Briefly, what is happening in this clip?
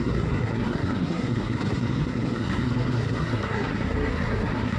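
Honda Africa Twin motorcycle engine running at low road speed, heard from the rider's own bike.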